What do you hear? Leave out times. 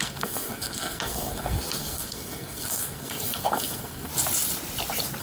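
Young elephant holding a milk bottle in its trunk and drinking from it: faint, irregular clicks and soft rustles, with a few sharper ticks.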